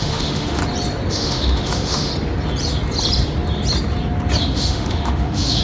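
Small birds chirping in quick, repeated high notes over a steady low background rumble.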